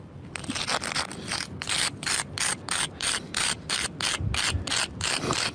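A piece of red brick scraped rapidly back and forth across a rough stone slab, drawing marking lines. The scraping starts about half a second in and goes on in even strokes, about three a second.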